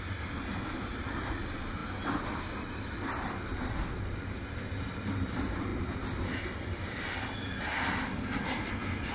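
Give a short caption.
Container freight train wagons rolling past: a steady rumble of steel wheels on the rails, broken by irregular clacks and knocks.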